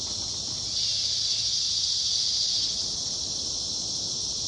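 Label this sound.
insects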